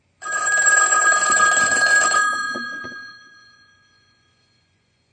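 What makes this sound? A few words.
telephone bell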